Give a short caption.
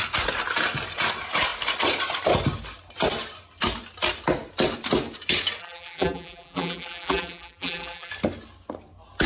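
Model cars being crushed under platform high-heeled boots on a tiled floor. Repeated stomps crunch and crack the plastic, and loose fragments clink and scatter over the tiles. The stomps come in rapid runs, with short breaks.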